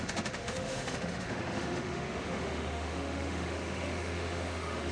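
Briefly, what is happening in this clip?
Inside a moving Scania single-deck bus: the engine runs steadily as it drives along.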